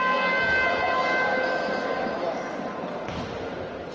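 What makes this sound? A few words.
buzzer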